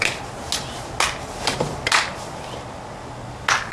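Sharp taps on a homemade cardboard-box mock computer, about one every half second, then a pause and two more near the end.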